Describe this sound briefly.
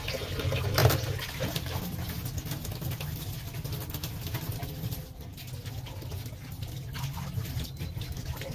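Tap water running steadily into a stainless steel sink while dishes are rinsed by hand, with a few sharp clinks of glassware and cutlery.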